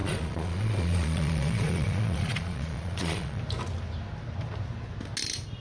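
Small clicks and knocks of a circuit board and tools being handled on a workbench, with one sharp clack about five and a half seconds in, over a low steady rumble.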